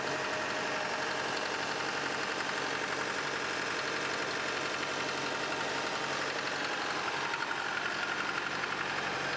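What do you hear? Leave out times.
2012 Cat M315D wheeled excavator's diesel engine idling steadily, heard close up at the open engine compartment.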